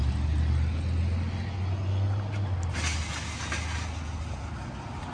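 A motor vehicle's engine running with a low, steady hum that fades and stops near the end, with a short hiss about three seconds in.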